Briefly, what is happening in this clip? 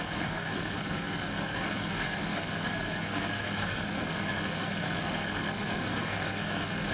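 The Pelican 500BR's Rotax 912S four-cylinder engine and propeller running steadily in flight, heard from inside the cabin as an even drone with a hiss of rushing air.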